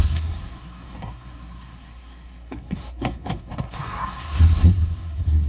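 Keys jangle at the ignition and the 1966 Plymouth Belvedere's 383 Commando V8 is started. From about four seconds in it runs with a low, uneven rumble.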